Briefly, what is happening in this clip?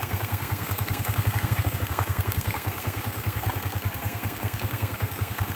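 Motorcycle engine running steadily at low speed, a fast even throb, under a hiss of rain with scattered light ticks.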